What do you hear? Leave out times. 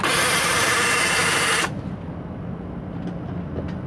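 Thunderbirds secret-base toy playset being worked: a couple of clicks.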